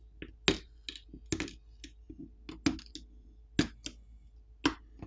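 Small, irregular clicks and taps of a plastic pry tool on a Samsung Galaxy S21 FE's main board, as flex-cable connectors are popped off their sockets.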